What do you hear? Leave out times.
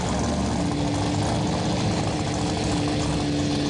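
Diesel pickup truck engines pulling hard under heavy load against a weight-transfer sled. The engine note holds, sags and climbs as the load builds.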